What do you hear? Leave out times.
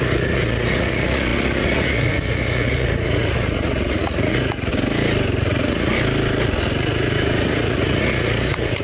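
Dirt bike engine running steadily at trail-riding pace, with a few sharp knocks as the bike rides over the rough trail.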